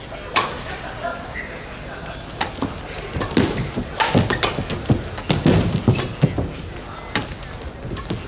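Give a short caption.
Badminton rally.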